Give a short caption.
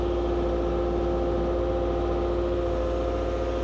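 Kato compact track loader's diesel engine running steadily with a constant whine over it, as the loader works its pallet forks among cedar logs.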